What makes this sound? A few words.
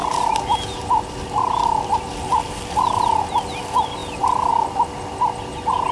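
frog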